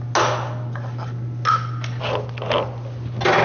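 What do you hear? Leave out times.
Vertical milling machine's motor and spindle running with a whine.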